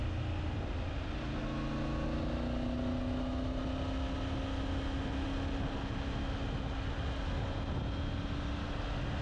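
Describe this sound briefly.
Triumph Tiger 900 Rally Pro's three-cylinder engine under way, its note rising and falling several times as the bike accelerates and eases off, over a steady rush of wind noise.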